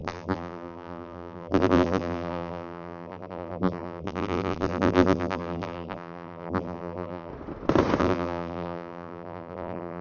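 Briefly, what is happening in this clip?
Crossette fan firework cake firing.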